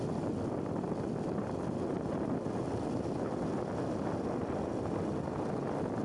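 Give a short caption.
Steady rushing noise of a vehicle moving along a road: wind and road noise on the microphone, with no change in level.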